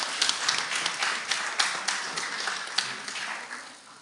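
Applause from a small room audience: many hands clapping, fading out near the end.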